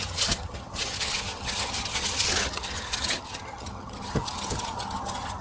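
Crinkling and rustling of a bath bomb's white wrapping as it is handled and pulled open, with many small sharp crackles, busiest for the first three and a half seconds and quieter after.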